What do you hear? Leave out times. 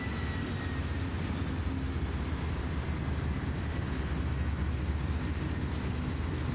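Norfolk Southern diesel freight locomotives passing close by, their engines running with a loud, steady low drone over the rumble of wheels on rail.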